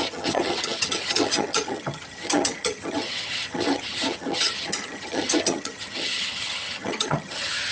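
Paper towel wrapped on a shotgun bore mop, scrubbing and twisting inside a springer air rifle's steel compression tube on a cleaning rod. It makes irregular rubbing and scraping with scattered clicks as old grime is cleaned out of the tube.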